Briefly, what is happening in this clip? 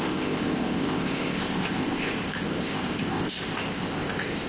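A person chewing a bite of egg-wrapped skewered sausage, with soft wet mouth clicks now and then, over a steady low electrical hum.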